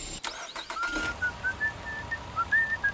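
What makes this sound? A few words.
whistling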